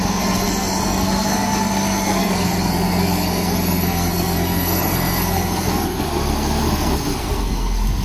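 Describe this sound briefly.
Caterpillar D7 crawler bulldozer's diesel engine running under load as the dozer pushes soil with its blade, its pitch rising and falling with the load. A faint high whine rises and falls alongside.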